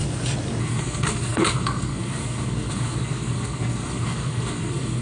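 Steady low hum of room noise, with two short sharp clicks about a third of a second apart, a little over half a second in.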